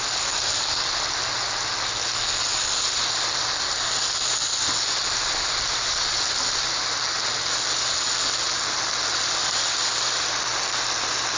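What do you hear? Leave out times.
Raw bacon strips sizzling steadily on a Blackstone flat-top griddle over medium to medium-low heat, with more strips being laid down.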